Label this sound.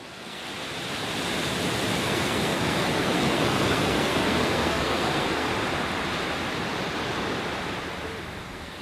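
rushing noise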